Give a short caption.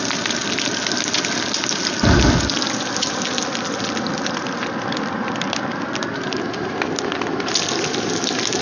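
Open flame burning with a steady rushing noise.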